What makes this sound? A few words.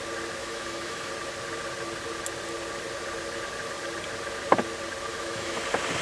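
car engine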